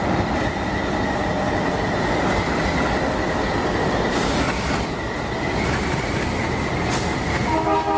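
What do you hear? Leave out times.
ALCO WDM-3A diesel locomotive running at the head of a passenger train.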